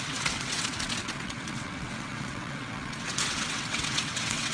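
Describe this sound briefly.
Pan of vegetables simmering and sizzling in soy-sauce broth, with the crinkle and crackle of a plastic bag and dry egg noodles as the noodles are dropped in by hand. Over a steady low rumble.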